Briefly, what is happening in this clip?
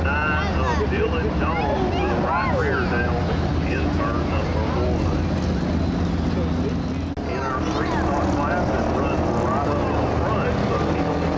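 The V8 engines of a pack of Ford Crown Victoria race cars running steadily at low speed, with a few slight pitch changes as the cars circle slowly in single file.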